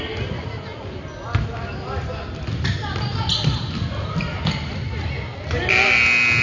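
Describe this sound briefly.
A basketball is bouncing on a gym floor amid voices.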